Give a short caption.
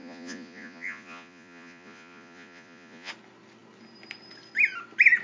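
Young puppies whimpering.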